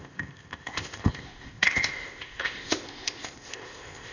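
Small metal clicks and scrapes of a tool prying the piston pin circlips out of a scooter engine's piston. There is one sharper metallic click with a brief ring about two seconds in.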